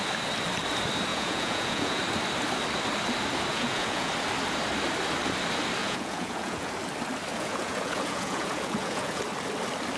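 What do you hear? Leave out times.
Steady rush of a flowing stream or waterfall.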